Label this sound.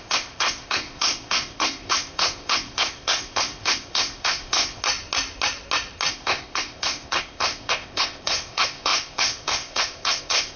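hammer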